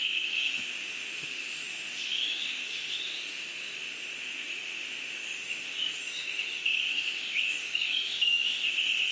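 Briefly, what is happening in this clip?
Forest songbirds calling and singing on all sides: a steady mix of high chirps and trills, with louder phrases several times.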